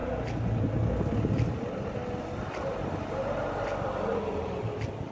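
Diesel engine of a truck-mounted crane running steadily as it hoists a camel into a truck bed, with faint ticks about once a second and wavering pitched sounds over it.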